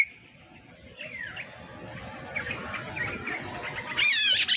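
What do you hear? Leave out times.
Birds chirping.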